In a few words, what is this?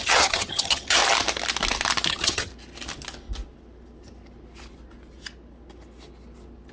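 foil wrapper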